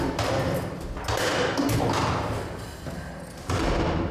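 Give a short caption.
An irregular run of rustles, knocks and sharp clicks from things being handled.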